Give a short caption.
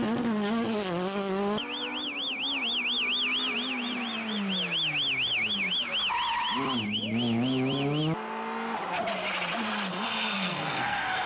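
Rally cars, among them a Ford Fiesta and a Škoda Fabia, passing one after another, engines revving hard and dropping through gear changes. The sound jumps abruptly from one pass to the next several times.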